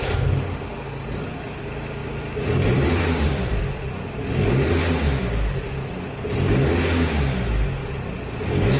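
Audi A4 TDI turbodiesel engine breathing through a custom cat-back exhaust with twin tailpipes. It fires up with a brief flare, idles, then is revved four times, about two seconds apart.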